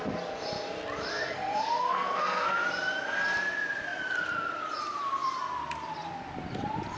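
Emergency-vehicle siren on a slow wail: the pitch rises for about three seconds, falls for about three more, and starts rising again near the end.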